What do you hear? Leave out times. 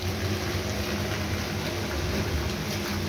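Rain falling hard on the street, the pavement and the awning roof overhead: a steady hiss. A low steady hum runs underneath it.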